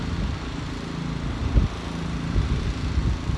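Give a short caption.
A steady low mechanical hum, like an engine or machinery running.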